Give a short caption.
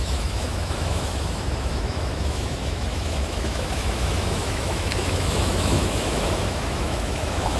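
Sea waves washing over a rocky shore, with a steady low rumble of wind on the microphone.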